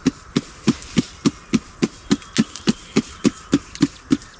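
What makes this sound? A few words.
tool strikes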